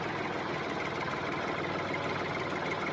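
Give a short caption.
An engine idling steadily, a dense even running noise with no change in speed, that starts abruptly and cuts off just as abruptly.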